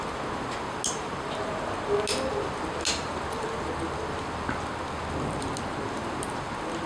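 A few sharp crackling clicks from a corn-dough tortilla smoldering to ash on a metal pan: three clear ones in the first half, then only faint ticks over a quiet background hiss.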